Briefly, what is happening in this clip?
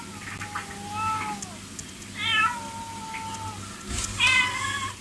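Domestic cats meowing repeatedly.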